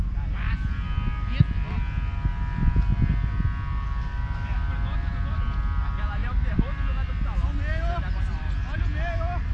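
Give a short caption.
Distant shouts and calls from football players, over a steady low rumble of wind on the microphone.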